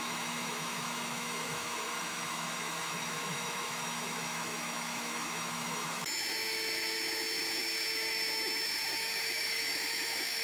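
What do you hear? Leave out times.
CNC router's spindle motor starting up.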